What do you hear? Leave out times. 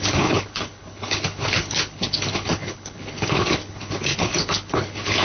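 Half a lemon twisted and pressed by hand on a Tupperware plastic citrus reamer: faint, irregular scraping and rubbing with small clicks, the fruit grinding against the ribbed cone as the juice is squeezed out.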